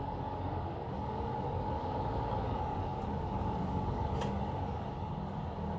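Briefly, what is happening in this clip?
Mercedes-Benz Citaro C2 LE bus with ZF EcoLife automatic gearbox heard from the rear seats, close to the engine: a steady drone while driving.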